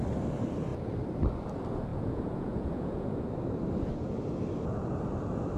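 Ocean surf washing and breaking around the listener, a steady rush of waves mixed with wind buffeting the microphone. A brief thump about a second in.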